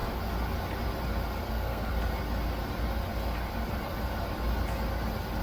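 Steady low hiss and hum of room background noise, unchanging throughout, with no distinct events.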